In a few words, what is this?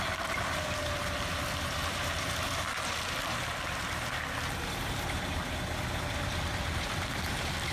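truck engine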